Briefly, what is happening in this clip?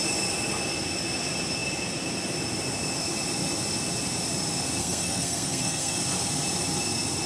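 Parked jet airliner running on the apron.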